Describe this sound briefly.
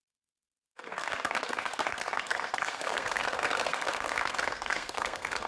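Total silence.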